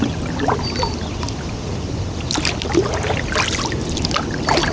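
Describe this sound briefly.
Kayak paddle strokes dipping and splashing in calm water, with drips off the blades, coming in groups of several strokes with quieter gaps between.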